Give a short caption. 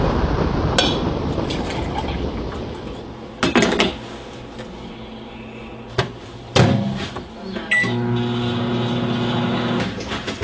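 Kitchen sounds around a drip coffee maker.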